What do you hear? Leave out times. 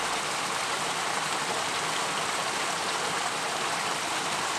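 Water falling in a small cascade and splashing into a pool: a steady rushing splash.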